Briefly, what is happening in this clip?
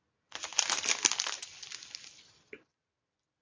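Plastic packaging holding bagged round acrylic diamond-painting drills crinkling as it is handled. It comes in bursts.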